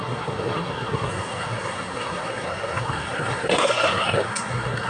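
Thick curry gravy bubbling in a kadai over a gas burner, under a steady rushing noise, with one short stir or clink of the ladle a little under four seconds in.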